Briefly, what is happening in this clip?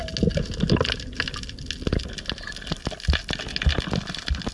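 Underwater sound picked up through a camera housing.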